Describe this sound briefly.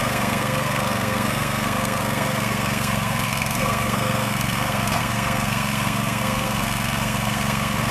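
Small gasoline engine of a DR towable backhoe running steadily, driving the hydraulics as the bucket digs out around a small tree.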